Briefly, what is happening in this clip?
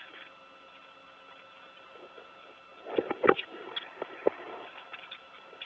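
Scattered knocks, scrapes and rustles from a crew member handling the fabric cover and fittings of an open hatch on the International Space Station, heard over the steady hum of the station's equipment.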